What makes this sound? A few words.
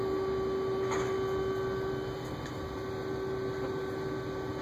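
hum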